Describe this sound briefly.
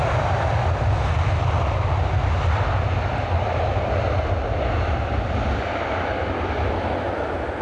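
Airbus A330-200's twin jet engines spooling up to takeoff thrust.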